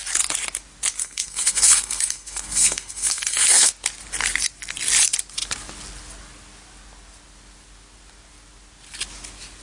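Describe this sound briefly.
A sticker packet torn open by hand.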